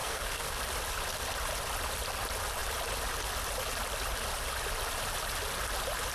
Birkdale St, Los Angeles, CA, USA - Taylor Yard Bridge Construction
Recording captured along the west bank of the LA River as construction of the Taylor Yard Bridge begins for the morning.